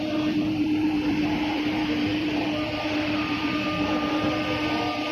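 ATC CNC router's spindle cutting a sheet of board as the gantry travels across it: a steady, loud machine noise, a constant hum under a broad hiss.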